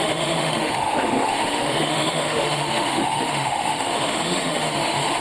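Quadcopter's electric motors and propellers humming steadily in a hover, the pitch wavering slightly as the flight controller corrects against the wind.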